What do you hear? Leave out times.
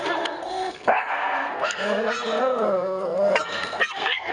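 Dogs play-fighting.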